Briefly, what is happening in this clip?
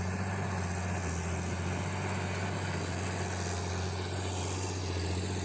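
John Deere 8200 tractor's six-cylinder diesel engine running steadily under load while pulling a Horsch cultivator through the soil, with a deep, even hum.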